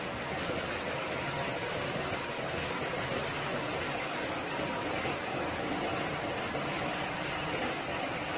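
Hand-held arc welding on a steel plate seam: a steady, even hiss from the arc with no pauses.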